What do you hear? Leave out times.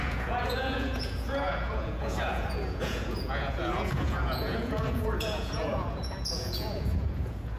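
Basketball game sounds in an echoing gym: the ball bouncing on the hardwood floor, sneakers squeaking and players' voices.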